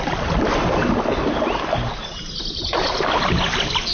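Kayak paddling: paddle blades dipping and splashing in the river water, with a couple of sharper splashes about three seconds in.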